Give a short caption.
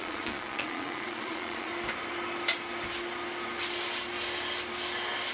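Fantom Thunder upright vacuum cleaner with a dual-stage Lamb motor running on carpet.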